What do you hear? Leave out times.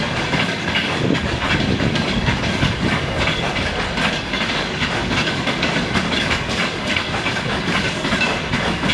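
Passenger train coaches rolling past steadily, their wheels clicking over the rail joints.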